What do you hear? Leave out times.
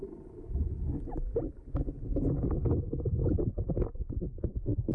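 Muffled underwater water noise picked up through a GoPro's waterproof housing: a constant low rumble of moving water.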